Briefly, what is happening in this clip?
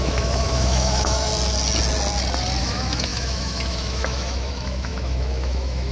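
Small electric motorcycle's motor whining, its pitch rising and falling as the rider speeds up and slows down.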